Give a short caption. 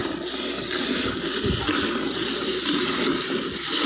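Jets of milk squirting from a water buffalo's teats into a steel bucket during hand-milking.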